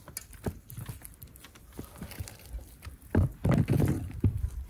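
Raw beef being handled on a wooden cutting board and cut with a knife: scattered soft knocks, with one sharp thud and a short run of heavier knocks a little past the middle.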